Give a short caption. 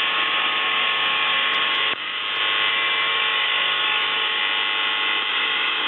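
The UVB-76 'Buzzer' on 4625 kHz, received on a shortwave receiver in upper sideband.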